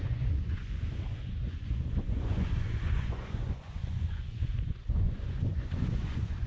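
Wind buffeting a GoPro's microphone while skis hiss and scrape over snow on a steep run, with brief lulls about four and five seconds in.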